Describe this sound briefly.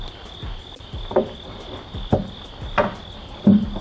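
Steel wire smoker shelf knocking and clanking against the rails of an insulated vertical smoker as a loaded rack of wings is slid back into the cabinet: four sharp knocks, the last ringing briefly. A steady high-pitched hum runs underneath.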